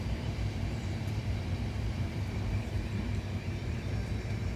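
Steady low rumble of an idling engine, with a faint steady hum.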